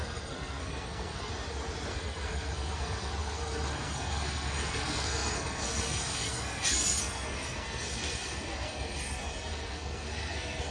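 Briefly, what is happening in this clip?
BNSF freight train of autorack cars rolling past close by: a steady, loud rumble of steel wheels on the rails.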